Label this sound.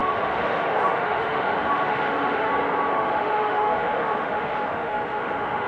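freight train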